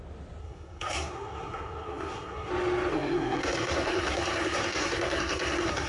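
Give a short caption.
Benchtop drill press running, its bit boring into square steel tubing.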